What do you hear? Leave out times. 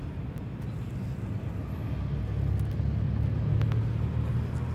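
Road traffic from a nearby street: a steady low rumble that swells as vehicles pass.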